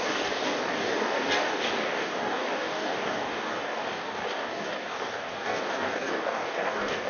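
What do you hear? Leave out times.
Tatra tram passing on street track.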